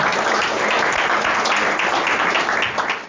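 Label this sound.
audience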